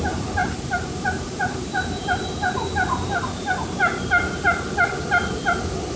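Merriam's wild turkey hens yelping from the roost: a long, even series of short yelps about three a second, with a second hen's series overlapping, after one short sharp call right at the start.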